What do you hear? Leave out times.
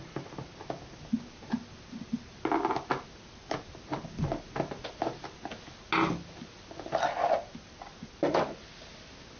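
Screwdriver backing out the two cover screws of a Condor MDR3 compressor pressure switch, with small clicks and scrapes.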